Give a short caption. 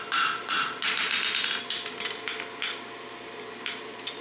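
Hand hammer forging a red-hot draft horseshoe on a steel anvil.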